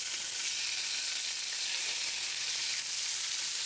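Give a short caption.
Diced chicken sizzling in hot oil in a frying pan, a steady hiss throughout.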